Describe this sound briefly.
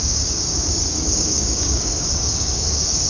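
A steady, high-pitched drone from a chorus of summer insects.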